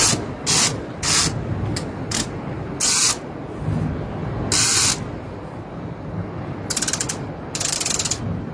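Sea-fishing reel being worked as the rod is set in its rest: a series of short hissing bursts, then two spells of rapid ratchet clicking about six and a half and seven and a half seconds in.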